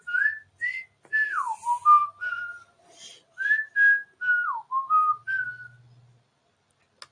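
A person whistling a tune: a string of short notes with two downward swooping slides, stopping about five and a half seconds in. A single faint click follows near the end.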